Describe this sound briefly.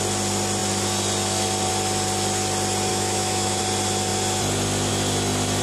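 Aquarium air pumps buzzing steadily, several fixed tones together, over a bright hiss of air bubbling through sponge filters. The mix of tones shifts abruptly a few times.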